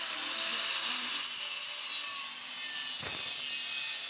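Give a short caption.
A power tool working on wood or board, giving a loud, steady, high-pitched hiss with no stroke rhythm.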